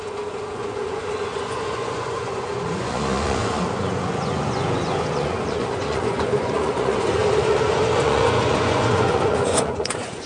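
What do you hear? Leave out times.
Auto-rickshaw engine running as the vehicle approaches, growing steadily louder.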